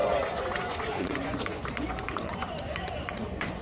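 A crowd clapping: a held vocal cheer fades about half a second in, then scattered, uneven hand claps continue with voices underneath.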